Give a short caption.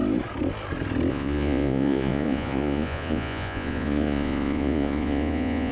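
KTM enduro motorcycle engine running at low speed, its revs rising and falling in frequent short blips as the bike is ridden slowly down a rocky gully, heard from the rider's helmet.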